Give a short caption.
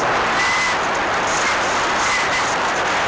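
Loud, steady rush of wind buffeting the microphone in flight.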